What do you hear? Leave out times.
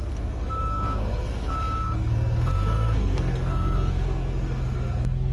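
Yale forklift's engine running steadily.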